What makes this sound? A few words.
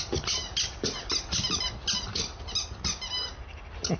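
squeaky toy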